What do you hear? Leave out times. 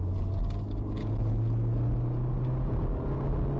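Car engine and tyre noise heard from inside the cabin while driving on the open road: a steady low drone whose pitch shifts slightly a couple of times.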